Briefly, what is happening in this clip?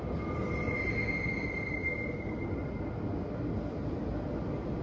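BLS S-Bahn electric multiple unit rolling into the platform and slowing, a steady rumble that grows louder.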